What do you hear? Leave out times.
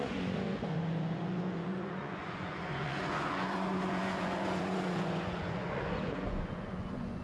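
Audi Quattro rally car's turbocharged five-cylinder engine at full effort on a tarmac stage, revving up and dropping back at each gear change over several fast passes.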